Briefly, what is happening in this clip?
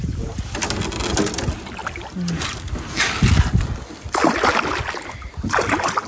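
A hooked peacock bass splashing at the surface beside a boat as it is brought in for landing.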